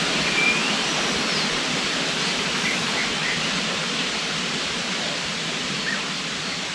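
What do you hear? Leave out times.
Forest ambience.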